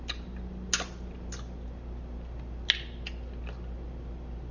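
Close-miked wet mouth smacks and lip clicks of someone chewing, about six short sharp ones, the loudest about one second and three seconds in.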